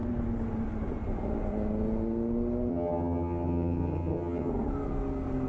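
Kawasaki ZX-10R's inline-four engine through an Arrow aftermarket exhaust, revving: its tone dips, climbs steadily for a few seconds, then falls away near the end, over the steady rumble of riding in traffic.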